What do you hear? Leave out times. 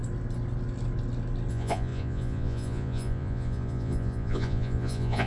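Dog chewing a raw chicken drumstick out of a stainless steel bowl.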